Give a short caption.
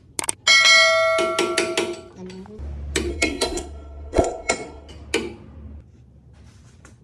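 Metal parts clinking and knocking.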